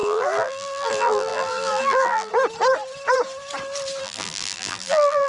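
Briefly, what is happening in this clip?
A pack of Porcelaine scent hounds giving tongue: overlapping short yelps and bays.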